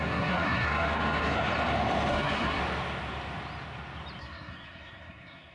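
A vehicle passing by: a rush of noise that swells for about two seconds and then fades steadily away, with a few faint bird chirps near the end.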